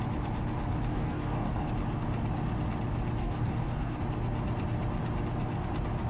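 Cabin noise of a 1989 Lotus Esprit Turbo driving at about 60 mph: a loud, steady drone with a low rumble and a steady whine. The speedometer cable behind the gauge is making a racket.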